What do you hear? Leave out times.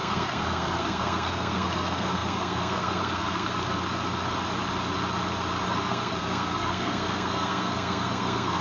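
Countertop blender with a stainless steel jar running at a steady high speed, grinding soaked soybeans and broth into a coarse slurry. It starts suddenly.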